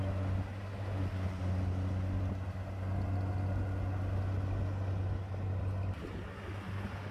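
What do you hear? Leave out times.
Komatsu D53P bulldozer's diesel engine running steadily with a low drone while working soil.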